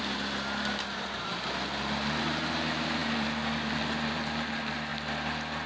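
UAZ-469 engine running under load as the four-wheel-drive works through deep mud and water, revs rising about two seconds in and then holding steady, with the wheels churning mud. A single sharp click a little over half a second in.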